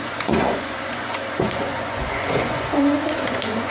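White powder poured from a plastic bag into a plastic tub: faint rustling of the bag and the pour, with a couple of light knocks against the tub about half a second and one and a half seconds in.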